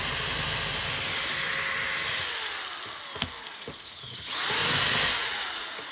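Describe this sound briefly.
Ryobi electric drill drilling out the rivets of a circuit breaker case.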